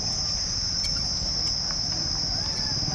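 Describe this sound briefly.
A steady, high-pitched drone of insects, unbroken throughout, over a low background rumble.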